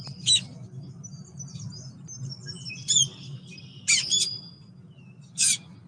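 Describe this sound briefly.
Birds calling in a marsh.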